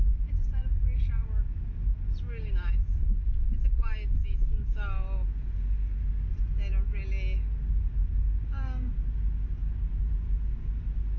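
Steady low rumble of a van on the move, heard inside the cab, with a woman's voice in short bursts over it.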